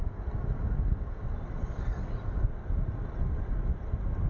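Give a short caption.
Steady wind and road rumble from riding a motorcycle through traffic.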